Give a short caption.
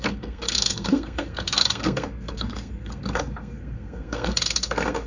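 Socket ratchet wrench clicking in repeated bursts as its handle is swung back and forth, tightening a mobility scooter wheel's axle nut.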